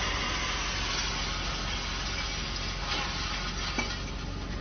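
Sennebogen scrap-handling machine's engine and hydraulics running steadily as its orange-peel grapple digs into and lifts a load of steel scrap, with a few faint metal clinks.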